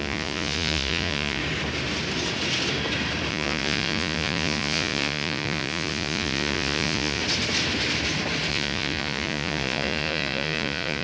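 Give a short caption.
Mixed freight train's boxcars and gondolas rolling past close by: a steady, loud rumble of steel wheels on rail, with repeated clickety-clack over the rail joints.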